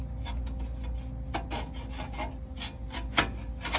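A tacked sheet-metal pipe reducer being test-fitted onto a rusty exhaust pipe, metal scraping and clicking against metal in short irregular strokes over a steady low hum.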